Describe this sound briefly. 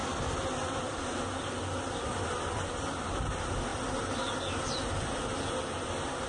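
Honeybees buzzing steadily at the entrance of a wooden hive.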